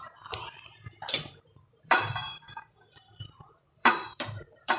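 Stainless steel plate and spoon knocking and scraping against a steel mixing bowl as shredded cabbage and carrot are pushed off the plate into it. Several sharp metal clinks, spread unevenly with short quiet gaps between them.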